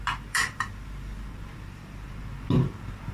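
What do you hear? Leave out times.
Ceramic soup bowl, saucer, metal ladle and soup pot clinking and knocking as soup is served and the bowl set down on a table.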